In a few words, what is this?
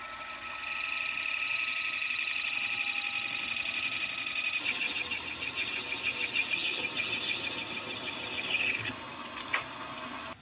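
lathe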